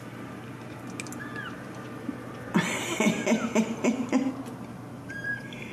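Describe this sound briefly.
Young Ragdoll kittens mewing: a few short, faint, thin mews rising and falling in pitch.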